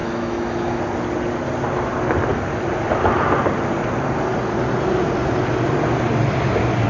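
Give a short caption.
An engine running with a steady low hum, growing gradually louder.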